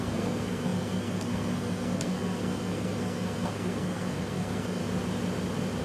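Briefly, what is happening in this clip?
Steady mechanical hum of kitchen machinery.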